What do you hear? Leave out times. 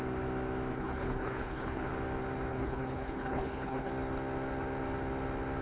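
TVS XL100 moped's single-cylinder four-stroke engine running at full throttle at a steady pitch, cruising at about 55 km/h.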